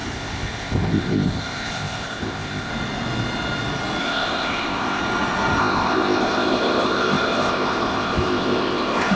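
A Nottingham Express Transit tram passing close by as it departs: a steady whine from its electric drive over the rumble of steel wheels on the rails, with a heavier rumble about a second in, growing louder as it goes by.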